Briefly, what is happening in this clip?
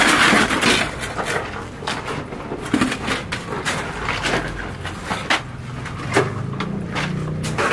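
Hoes and shovels scraping and slopping through wet concrete as it is spread across a floor, with irregular sharp knocks of the tools.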